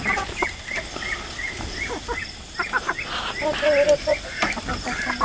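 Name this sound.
chicken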